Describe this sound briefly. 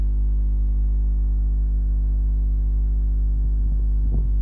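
Steady electrical mains hum, a low buzz with a ladder of overtones, picked up in the recording.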